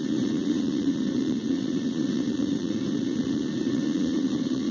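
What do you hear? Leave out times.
Backyard metal-casting furnace's burner and air blower running steadily: a deep, even rushing noise with a faint high whine above it.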